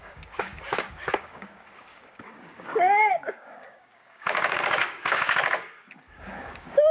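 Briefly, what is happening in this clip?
Airsoft rifle fire.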